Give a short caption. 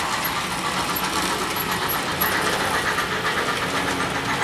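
HO-scale model steam locomotive running with its train of hopper cars, a steady mechanical running sound with a fine quick rhythm.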